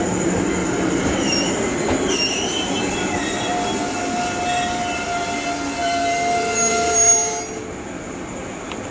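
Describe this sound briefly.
211-series electric train running into the station and braking, its wheels and brakes squealing in several high tones.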